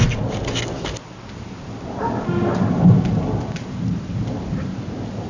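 Thunder rumbling in a thunderstorm with rain falling. The loudest point is at the very start and dies away within about a second; then a quieter, deep rolling rumble swells again about three seconds in.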